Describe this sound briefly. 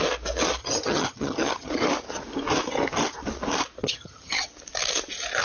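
Powder-coated ice chunks being bitten and chewed close to the microphone.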